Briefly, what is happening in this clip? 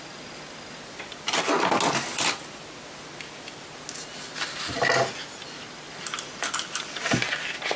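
Cardstock rustling and sliding as it is handled, with scattered sharp clicks from a hand-held hole punch and eyelet tool being positioned on the paper.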